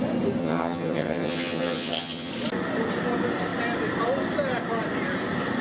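Several people talking in the background, no one voice clear. A brief hissing rush starts about one and a half seconds in and cuts off sharply about a second later.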